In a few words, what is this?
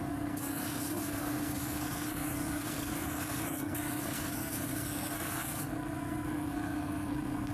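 spray gun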